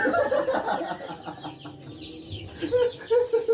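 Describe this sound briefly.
A group of people laughing.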